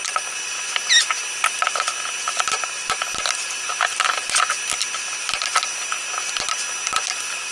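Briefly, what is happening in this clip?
Hand tools working on a cured carbon fibre and resin moulding: scattered clicks and taps.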